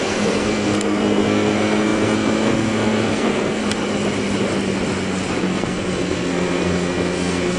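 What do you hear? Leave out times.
2007 Yamaha YZF-R1's inline-four engine running at a steady cruise with a nearly constant pitch, under a steady rush of wind and wet-road noise.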